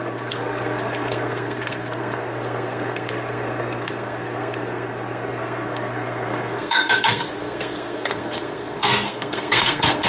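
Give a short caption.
Home kitchen sounds. A low steady hum comes first.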